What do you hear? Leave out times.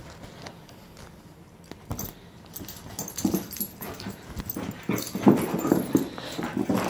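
Two dogs play-fighting, growling in quick irregular bursts.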